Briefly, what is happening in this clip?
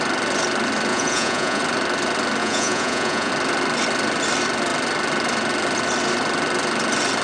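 Film projector running.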